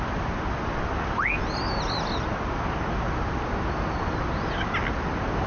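Steady outdoor background noise of open air, with a few faint, brief bird chirps over it.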